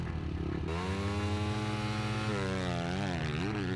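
Motocross bike's engine revved at the start gate. About a second in the revs climb and hold high, then the pitch dips and wavers near the end as the bike launches off the line.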